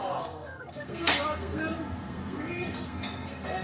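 Diners' voices and laughter over a steady low hum from the extractor hood above the teppanyaki hotplate, with a single sharp clink a little over a second in.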